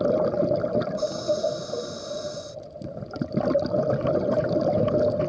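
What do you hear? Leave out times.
Scuba breathing heard underwater through a regulator: short high hissing inhales come five or so times, with long stretches of rumbling, gurgling exhaled bubbles between them.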